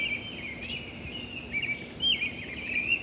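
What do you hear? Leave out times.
Robins singing a steady dawn chorus of short warbled phrases.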